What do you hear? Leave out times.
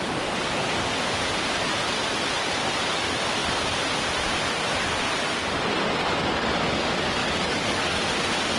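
Small mountain waterfall cascading over mossy rock into a pool: a steady rush of falling water.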